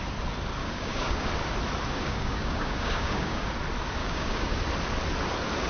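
Steady rushing noise of surf washing against the jetty rocks, with wind on the microphone.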